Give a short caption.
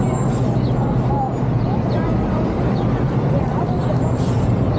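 Busy city intersection traffic: a steady engine rumble from idling and passing vehicles, including large trucks, with people talking nearby.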